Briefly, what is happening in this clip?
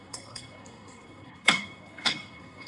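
Glass lid clinking as it is put down.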